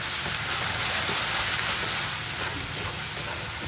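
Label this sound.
frying food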